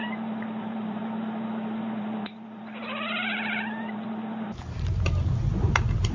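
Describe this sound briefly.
Domestic cat meowing.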